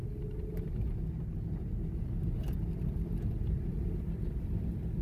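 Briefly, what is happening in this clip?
Toyota Camry's cabin on a gravel road: steady low road and tyre rumble with a few short clicks, carrying the drone of a wheel bearing that the driver thinks needs replacing.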